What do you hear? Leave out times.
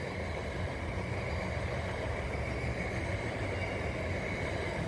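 Diesel-hauled freight train approaching, growing louder.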